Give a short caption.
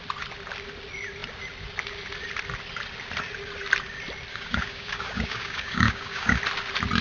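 Wild boar piglets grunting and splashing as they move through shallow muddy water.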